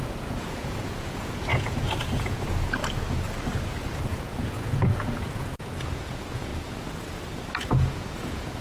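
Paddling a plastic kayak: water splashing and dripping, with scattered knocks and clicks against the hull over a low rumble. The loudest knock is about four and a half seconds in, and two more come close together about seven and a half seconds in.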